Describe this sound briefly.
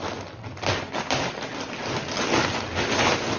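Plastic courier mailer bag crinkling and rustling as it is handled and torn open by hand.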